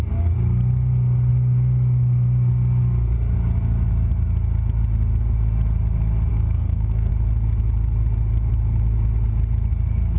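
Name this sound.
jet boat engine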